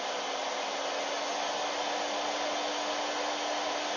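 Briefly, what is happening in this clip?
Breathecool II supplied-air respirator's electric blower pumping air through its hose as its speed knob is turned up.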